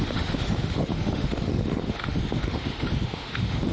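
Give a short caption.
Wind buffeting the camera's microphone in gusts: a loud rumble that keeps swelling and dipping.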